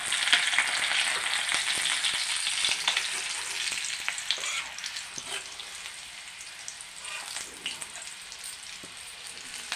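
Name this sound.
frying oil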